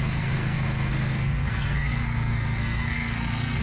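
Brushless electric motor of a Traxxas Slash 4x4 RC truck whining as it drives, rising slowly in pitch from about halfway in as it speeds up, over a steady low hum.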